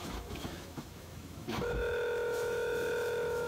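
Telephone ringback tone on speakerphone: one steady ring about two seconds long, starting about one and a half seconds in, meaning an outgoing call is ringing unanswered on the other end.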